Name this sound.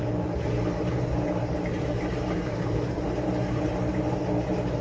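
washing machine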